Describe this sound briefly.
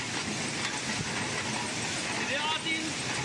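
Automatic aerosol-can labeling machine running at production speed: a steady, dense clatter of metal aerosol cans rattling and knocking along the conveyor and through the star wheels.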